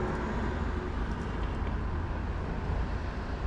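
Steady low outdoor rumble, like distant road traffic, with no distinct event standing out.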